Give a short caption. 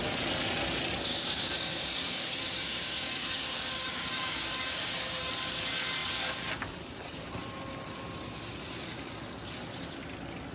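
Large circular sawmill head saw sawing hard maple.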